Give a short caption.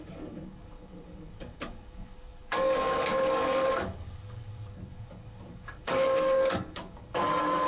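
DTG garment printer running a head-cleaning cycle.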